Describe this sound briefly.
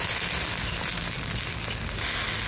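Marinated meat skewers grilling over charcoal on a wire grate.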